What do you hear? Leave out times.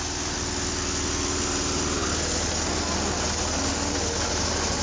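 An engine running steadily, a low even hum under a constant hiss. The sound shifts abruptly a few times.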